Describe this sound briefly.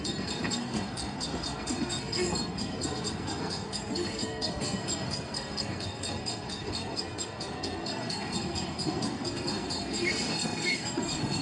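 Freight cars rolling past, their wheels rumbling and clacking over the rails.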